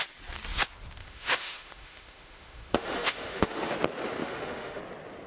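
Small salute rockets (ABA Blitz & Donner): a brief hissing launch, then about six sharp bangs scattered over the next three seconds.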